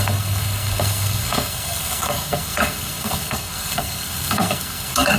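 Spatula stirring grated coconut into a drumstick-leaf and egg stir-fry in a stainless steel kadai, the food sizzling softly. A few sharp clicks of the spatula against the pan stand out, the loudest about two and a half seconds in and again near the end.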